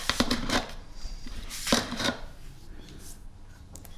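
A scoop digging into and scraping along a plastic tub of whey protein powder: a few short scrapes and rustles in the first second, another around two seconds in.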